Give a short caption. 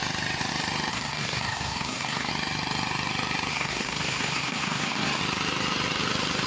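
Power tiller engines running steadily under load with a fast, even chugging, as the tillers cultivate soil between sugarcane rows.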